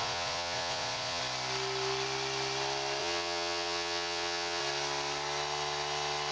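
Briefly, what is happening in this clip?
Honda FG100 tiller's GX31 four-stroke engine running steadily.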